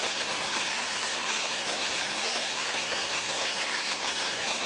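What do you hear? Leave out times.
Covered hopper cars of a freight train rolling past: a steady rush of steel wheels on rail.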